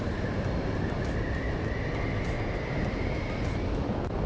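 Yamaha XJ600 inline-four motorcycle engine running steadily under way, mixed with wind noise. A faint high whine rises slowly and drops away near the end.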